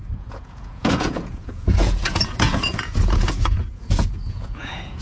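Rubbish being grabbed and rummaged through in a bin: bursts of rustling and clattering about a second apart.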